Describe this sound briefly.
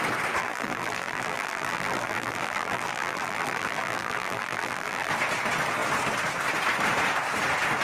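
Hail pelting down in a severe hailstorm: a loud, dense, steady clatter of countless hailstones striking the ground and surroundings.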